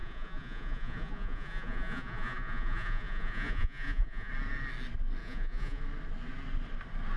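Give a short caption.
Off-road motorcycle engine under hard riding, its revs climbing and dropping again and again as the throttle is worked and gears change, with scattered knocks and clatter from bumps along the trail.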